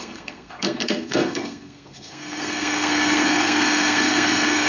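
A few sharp knocks as the lathe's three-jaw chuck is handled. Then, about two seconds in, the Optimum TU 2506V hobby metal lathe starts, spins up and runs steadily with a constant motor hum.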